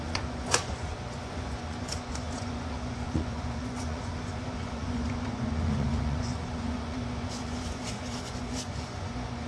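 Scattered light clicks and taps of clamps and wooden blocks being handled and tightened on a clamped-up box, the sharpest about half a second in, over a steady low hum.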